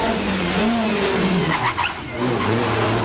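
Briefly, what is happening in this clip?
Renault Clio rally car's engine revving up and down through a corner.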